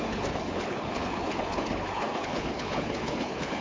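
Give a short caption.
Freight train of hopper and covered wagons running through the station without stopping: a steady rumble of steel wheels on rail, with rapid clicking as the wheels pass over rail joints.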